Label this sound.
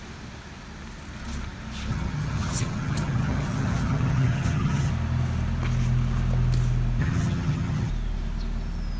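vehicle engine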